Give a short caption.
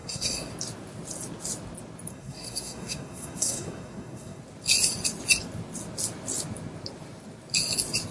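Knife blade slicing fat and sinew away from a block of Japanese Black wagyu knuckle (shintama).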